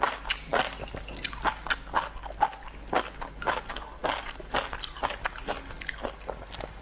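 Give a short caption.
Close-miked eating sounds.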